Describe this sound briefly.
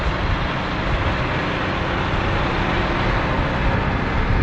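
John Deere 6215R tractor's six-cylinder diesel engine running steadily alongside a Dewulf RQ2060 potato harvester's machinery, a continuous dense mechanical din with a low rumble.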